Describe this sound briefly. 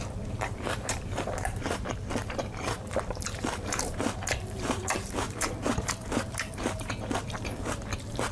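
Close-up mouth sounds of a person eating fried rice and butter chicken with his hands: continuous wet chewing and smacking with many quick clicks, and crunching bites of raw onion.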